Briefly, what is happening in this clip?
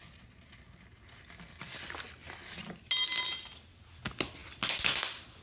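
Paper funnel rustling as baking soda is poured through it into a thin plastic water bottle of vinegar.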